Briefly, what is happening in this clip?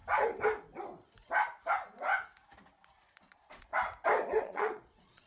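Dog barking repeatedly in short, loud barks.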